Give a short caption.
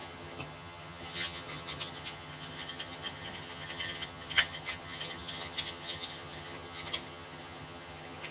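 Fallow parrotlet's beak picking, nibbling and crunching at a wooden foraging kabob and the seeds hidden in it: faint, irregular clicks and crackles that come in bunches.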